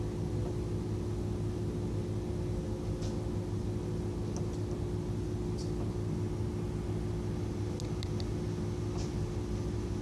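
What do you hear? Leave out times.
A steady low machine hum with a few faint clicks now and then.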